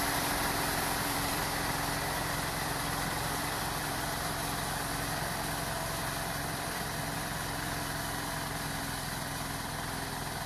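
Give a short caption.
Mini combine harvester's small engine running steadily as it cuts and threshes rice.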